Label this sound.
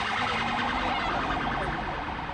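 police siren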